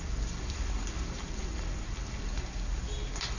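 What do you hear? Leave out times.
Chopped onion frying in hot oil in a pan, browning towards golden.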